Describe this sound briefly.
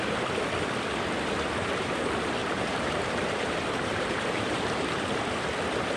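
Mountain stream rushing steadily over boulders and shallow riffles.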